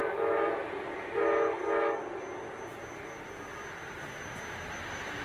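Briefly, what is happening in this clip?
Amtrak passenger train's diesel locomotive sounding its multi-note air horn in a series of blasts.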